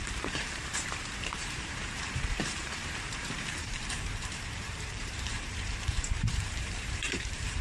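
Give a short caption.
Meat being threaded onto metal skewers: scattered light clicks and taps of the skewers and handling at the table over a soft steady outdoor hiss.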